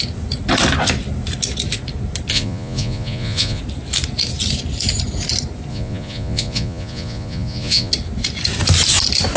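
Small plastic clicks and snaps of a transforming ambulance robot toy's hinged parts being folded and turned by hand, with a louder clatter of handling a little after 9 seconds.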